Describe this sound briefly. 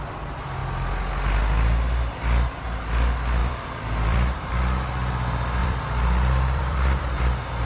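A heavy engine running steadily, its pitch stepping up and down now and then, with irregular knocks and rattles in the first part.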